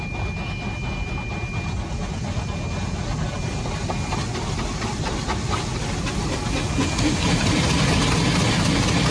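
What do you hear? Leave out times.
Automatic car wash heard from inside the car: a steady mechanical rumble with a rapid, even patter of spray on the body.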